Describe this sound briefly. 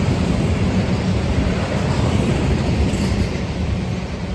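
Freight cars of a CSX steel train, bulkhead flatcars loaded with steel, rolling past at speed: a steady heavy rumble with wheels clicking over the rail joints.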